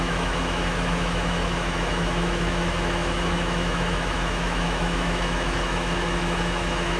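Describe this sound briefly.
Bridgeport J-series vertical milling machine running, its 3/4 hp single-phase motor and spindle giving a steady hum with a few held tones while the power quill feed slowly drives the quill down.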